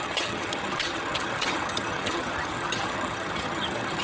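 A runner's footsteps striking a rubberized track at about three steps a second, every other step louder, growing to a peak a little over a second in and then fading as she passes, over a steady outdoor hiss.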